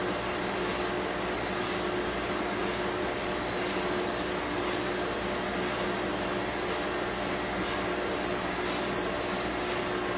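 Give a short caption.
Spindle sander running with a wooden carving blank pressed lightly against its sanding drum: a steady motor hum under the rasp of abrasive on wood.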